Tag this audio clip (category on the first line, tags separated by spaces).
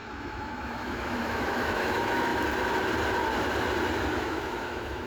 Soundscapes > Urban
Drive-by field-recording Tram